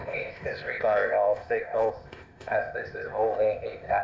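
A recorded voice over a building public-address speaker, announcing a test of the fire alarm system. A few sharp clicks come through it from a small dog crunching dry food at its bowl.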